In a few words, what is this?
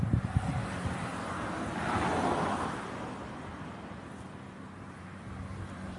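car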